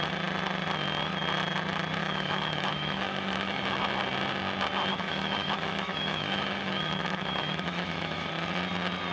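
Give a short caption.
DJI Phantom quadcopter's four electric motors and propellers buzzing steadily, recorded close up by the GoPro mounted on the drone, as it hovers and drifts slowly.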